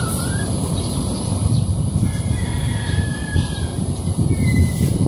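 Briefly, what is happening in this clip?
Chickens in the open.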